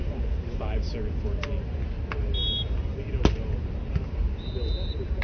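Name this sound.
volleyball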